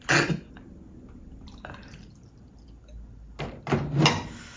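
A man's short laugh, then low background, then a few short wordless vocal sounds and a breath near the end.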